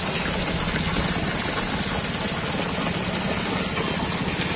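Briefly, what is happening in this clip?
Water gushing from a deep-well submersible pump's discharge pipe into a plastic drum, over the steady running of a small stationary engine.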